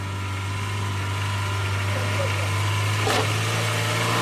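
Off-road 4x4's engine idling steadily, with a single sharp click or knock a little over three seconds in.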